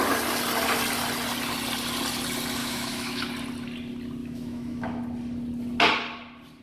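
Toilet flushing: a loud rush of water swirling down the bowl that slowly eases, cut off by a sharp knock about six seconds in as the flush stops, after which only quieter water sounds remain.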